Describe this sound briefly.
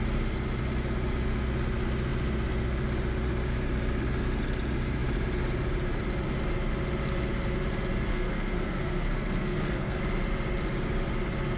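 Fiat 80-90 DT tractor's four-cylinder diesel engine running steadily as the tractor drives along a gravel road, heard from inside the cab.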